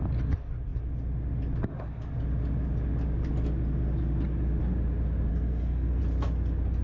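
Steady low drone of a deep-sea fishing boat's engine running, with a few sharp knocks as fish are handled into a fish box.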